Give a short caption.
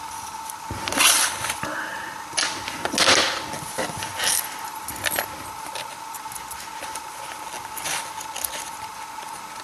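Metal body of a Trustfire F22 LED flashlight being handled and twisted apart: scattered light metallic clicks, taps and clinks.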